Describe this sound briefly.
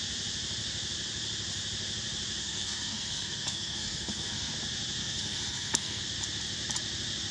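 Steady high-pitched chorus of insects droning without a break.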